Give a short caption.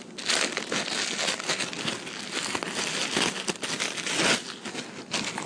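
Packaging crinkling and rustling in irregular bursts, with sharp crackles, as a squishy toy is worked out of it by hand.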